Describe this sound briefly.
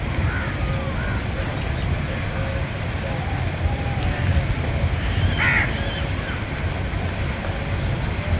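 Birds in a tree giving faint short calls.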